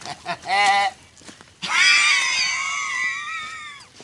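A short shouted exclamation, then a long, high-pitched scream starting near the middle and held for about two seconds, sliding slightly down in pitch as it fades.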